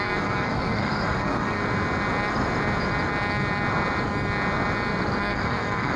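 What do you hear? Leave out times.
Bixler foam RC plane's electric motor and pusher propeller running steadily in flight, heard from the onboard camera as a constant buzzing whine over the rush of air.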